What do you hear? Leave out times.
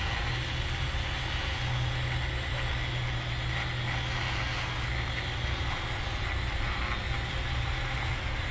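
Small electric motor of a handheld rotary glue-removal tool running steadily, a low hum with a thin higher whine, as its tip works old adhesive off a phone's frame.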